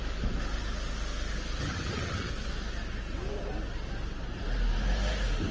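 Busy city-street background: a steady low rumble with faint voices of passers-by, swelling louder about five seconds in.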